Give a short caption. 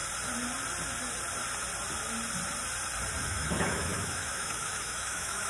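Steady hiss of dental suction drawing air and saliva through the tubing of a cheek-retractor dry-field system.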